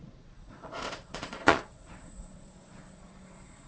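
Plastic dust cover of a turntable being lowered and shut. A brief rustle of handling leads into a few clicks and one sharp clack as the lid closes.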